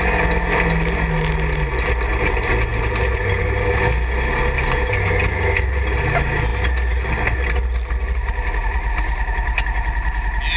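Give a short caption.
Side-by-side UTV engine running under way over a rough, muddy trail.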